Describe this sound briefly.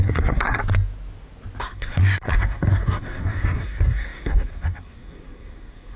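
Handling noise on the camera's microphone.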